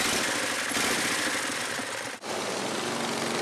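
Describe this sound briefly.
Pre-1916 vintage motorcycle engines across several shots. An early Indian V-twin starts and runs with loud, irregular firing strokes.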